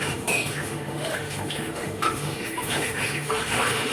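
Ladle scooping leftover hot frying oil out of a steel kadhai and pouring it into a steel container, with a few light clinks of the ladle against the metal.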